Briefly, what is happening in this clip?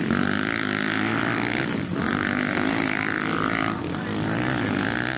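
Motocross dirt bike engines revving hard, the pitch rising and falling as riders work the throttle through the track, with brief dips as the throttle is chopped.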